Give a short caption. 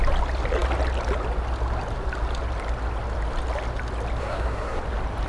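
Shallow river flowing and rippling around the wader, a steady rush of water with a low rumble beneath it.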